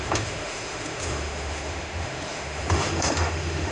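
Power-supply cable plugs being pushed into the sockets of a modular PC power supply: a few scattered plastic clicks, about four in all, two of them close together near the end.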